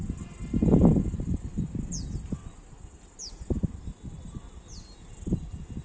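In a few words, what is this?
wind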